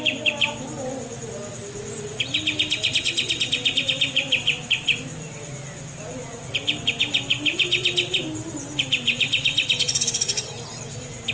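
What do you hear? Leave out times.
Grey-cheeked bulbul (cucak jenggot) giving its 'besetan' call.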